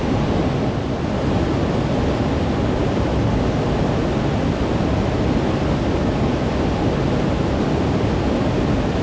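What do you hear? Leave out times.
Water falling and splashing down a rock face.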